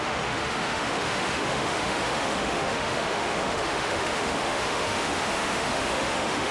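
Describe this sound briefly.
Loud, steady rush of wind and propeller noise picked up by a camera riding on an airplane in flight.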